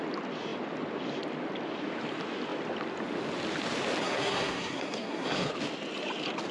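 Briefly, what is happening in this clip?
Steady rush of a river in spate flowing past.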